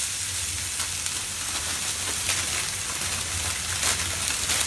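Mixed stir-fry vegetables sizzling steadily in a frying pan, with a few light knocks of a plastic slotted spatula against the pan as they are stirred. A low steady hum runs underneath.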